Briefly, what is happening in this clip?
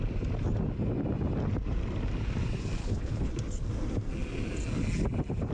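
Wind buffeting a GoPro's microphone as a mountain bike rides fast down a dirt trail, under tyre noise on the dirt and scattered knocks and rattles from the bike going over bumps.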